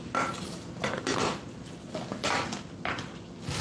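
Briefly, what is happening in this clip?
Kitchen sink in use: tap water running in uneven spells, with dishes and utensils knocking and clinking against each other and the sink.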